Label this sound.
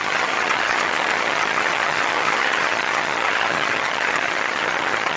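audience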